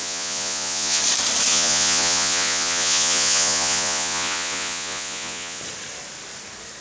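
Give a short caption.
A car passing on a rain-wet road.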